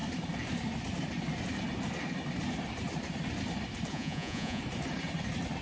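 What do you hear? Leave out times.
Passenger coaches passing at speed, a loud steady rumble with a rhythmic clatter of wheels over rail joints.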